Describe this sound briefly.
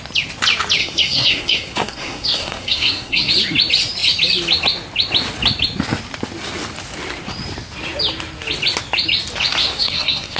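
Small birds chirping in two long runs of quick, short, high notes that slide downward, with a few sharp clicks and rustles of handling mixed in.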